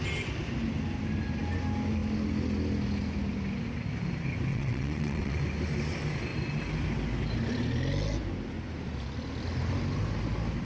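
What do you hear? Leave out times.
Busy street traffic: jeepneys, cars and motorcycles passing close by with a continuous engine and tyre rumble.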